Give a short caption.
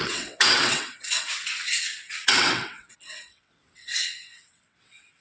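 A hammer striking while a door frame is fixed into its wall opening.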